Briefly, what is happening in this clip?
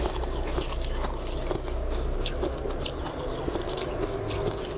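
Crushed ice crunching close up as it is bitten and chewed, many irregular crackly crunches, with a metal spoon scraping through the icy bowl.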